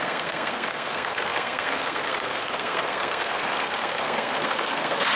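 Steady rain falling, a continuous hiss of drops on wet surfaces. Near the end a louder rush of noise rises for about half a second and fades.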